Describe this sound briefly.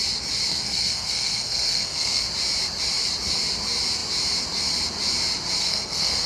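Cicadas singing in pine trees.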